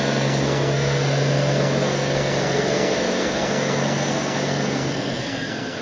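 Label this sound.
dump truck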